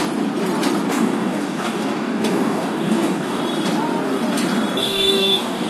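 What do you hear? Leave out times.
Steady mechanical rumble with scattered clicks and rattles from a turning kiddie carousel of toy ride-on jeeps.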